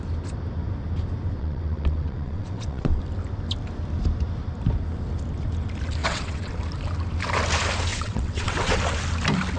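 A hooked flathead catfish splashing at the water's surface as it is brought to the landing net, in several loud bursts from about five and a half seconds in until near the end, over a steady low hum.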